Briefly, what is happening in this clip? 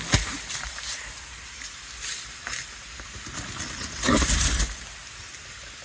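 A foal and a pony moving about on sand.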